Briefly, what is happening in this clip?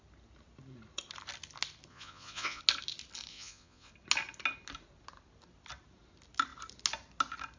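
Snow crab legs being cracked and snapped apart by hand.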